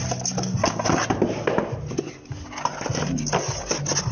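Irregular light clicks and knocks, several a second, over a steady low hum.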